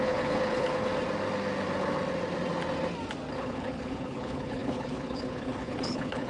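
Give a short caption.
The 11-litre straight-six diesel of a 1994 Scania CN113CLL city bus, heard from inside the cabin as the bus drives.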